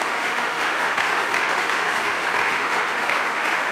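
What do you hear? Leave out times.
Audience applauding: a few scattered claps.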